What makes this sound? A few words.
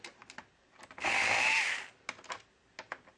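electric screwdriver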